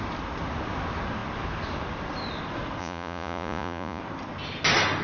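Steady city street ambience with a low hum of traffic, and one short, high chirp about two and a half seconds in. Just before the end it cuts to a sudden louder hiss.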